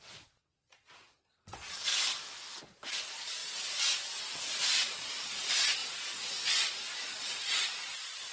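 Steam iron hissing as it pushes out steam, starting about one and a half seconds in, breaking off briefly about a second later, then hissing steadily with a louder surge about once a second.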